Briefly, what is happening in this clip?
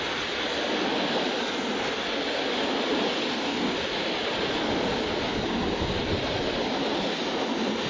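PKP EU07 electric locomotive hauling an Intercity passenger train past at speed.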